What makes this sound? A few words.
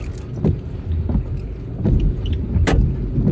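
wind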